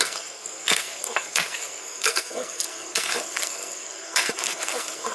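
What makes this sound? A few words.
hand tool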